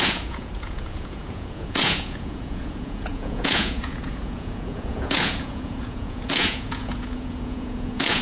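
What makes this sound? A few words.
rifle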